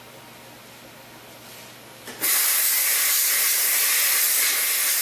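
Compressed air blown through a snowblower's gas tank to clear out debris: a loud, steady hiss that starts suddenly about two seconds in, after a steady low hum.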